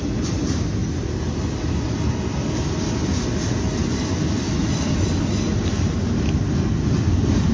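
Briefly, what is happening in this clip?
Freight train cars rolling past.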